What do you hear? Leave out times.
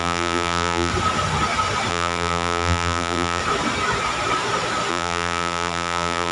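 Soft mouth sounds of someone eating by hand, chewing food, under a steady hiss with a thin high tone throughout.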